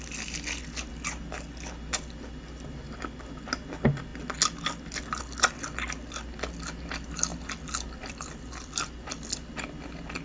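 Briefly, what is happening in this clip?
Biting, crunching and chewing of honey-glazed fried chicken (Kyochon Honey Combo): many small sharp crunches.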